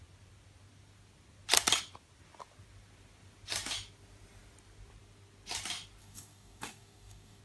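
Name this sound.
camera shutter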